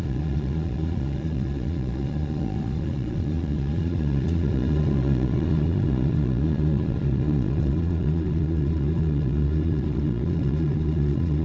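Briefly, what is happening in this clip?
Boeing 777-200's jet engines spooling up to takeoff thrust, heard from inside the cabin.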